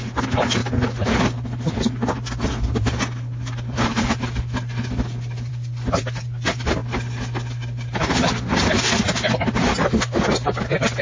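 Scattered clicks, knocks and clatter of metal and plastic parts being handled as a scrapped microwave oven is taken apart, busiest near the start and again in the last few seconds, over a steady low hum.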